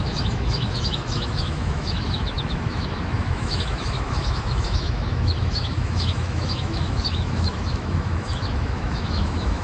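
Outdoor ambience: a steady low rumble with many quick, high chirps of small birds repeating throughout.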